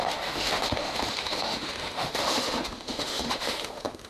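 Hands rummaging through foam packing peanuts and card packs in a cardboard box: a dense rustle and crinkle with many small clicks, opening with a sharp tap and thinning out near the end.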